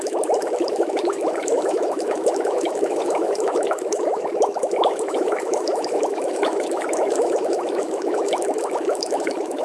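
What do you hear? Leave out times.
Air bubbling steadily in an aquarium fish tank: a continuous, even burble of many small bubbles.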